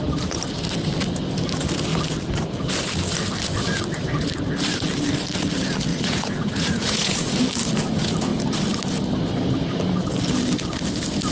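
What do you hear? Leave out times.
Hand work in a garden flower bed: irregular clicks, scrapes and tearing of plants and soil being pulled and cleared, over a steady low hum.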